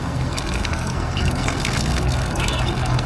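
Muscovy ducklings dabbling with their bills in wet mud, a busy crackle of small wet clicks and slurps, with one short duckling peep about two and a half seconds in.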